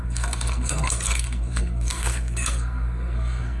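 Hockey trading cards being handled and thumbed through one after another: a quick run of light clicks and card-on-card slides that thins out after about two and a half seconds.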